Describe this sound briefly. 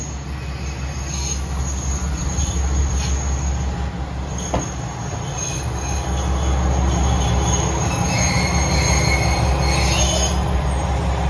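KiHa 120 diesel railcar pulling into the platform.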